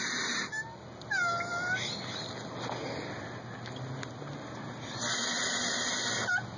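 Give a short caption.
Water spraying from a pistol-grip hose nozzle into a plastic watering can, in two spurts as the trigger is squeezed and let go.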